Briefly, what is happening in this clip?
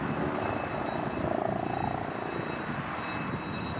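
Helicopter flying overhead.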